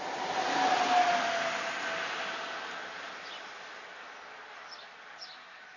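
Electric-locomotive-hauled train passing through a station, cutting in suddenly, loudest about a second in, then fading as it moves away, with a steady whine that slides slightly lower in pitch. Birds chirp a few times in the second half.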